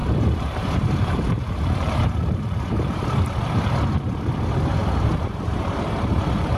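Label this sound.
diesel engine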